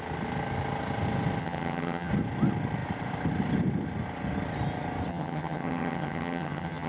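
A steady engine-like hum, with an uneven low rumble swelling between about two and five seconds in.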